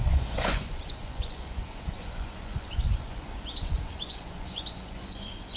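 Small birds chirping in short, high calls over a low rumble. There is one sharp snap about half a second in and a brief pitched call near the end.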